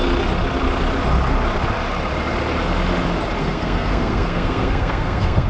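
Engine and road noise heard from inside a vehicle driving along a rough dirt road: a steady, loud low rumble.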